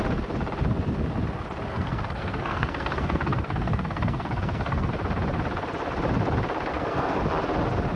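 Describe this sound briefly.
UH-60 Black Hawk helicopter hovering, a steady rotor and turbine noise with rotor wash buffeting the microphone.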